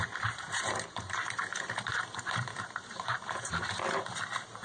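Hands handling the plastic parts of a small RC car, a micro servo and its chassis, giving irregular light clicks, taps and rustling.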